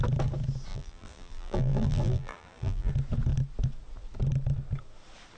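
Siberian husky giving low, rough growly grumbles in about four short bursts while being brushed, with scuffling and knocks close to the microphone.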